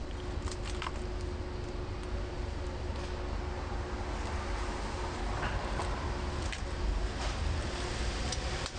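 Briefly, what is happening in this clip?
Street-stall cooking ambience: scattered metal clinks and taps over a steady hum and a low traffic rumble.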